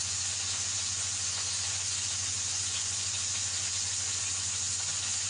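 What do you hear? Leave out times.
Burger patties frying in a pan, sizzling steadily over a low steady hum.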